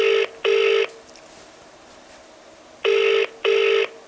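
British phone ringing tone (ringback) heard through a mobile phone's loudspeaker: two double rings, 'brr-brr' ... 'brr-brr', while the call waits to be answered.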